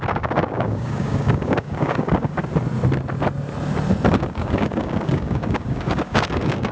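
Motorcycle engine running steadily while riding at around 50 km/h, almost buried under heavy wind buffeting on the microphone.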